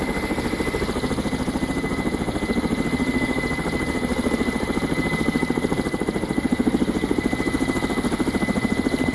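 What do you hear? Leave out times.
Kamov coaxial-rotor helicopter hovering with a load on its sling line, rotors and turbine engines running steadily, with a constant high whine over the dense rotor noise.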